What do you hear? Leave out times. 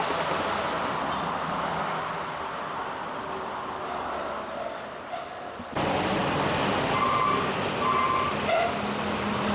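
Road traffic: vehicles passing.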